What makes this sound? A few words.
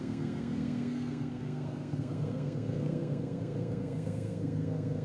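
vehicle engine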